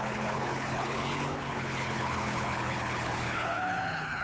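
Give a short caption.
A 4x4's engine revving hard under load as it climbs a muddy, wet creek-bed trail, with its tyres churning through mud and water.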